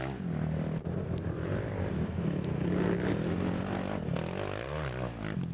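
Off-road motorcycle engines running and revving, their pitch rising and falling, with a brief drop in level near the end.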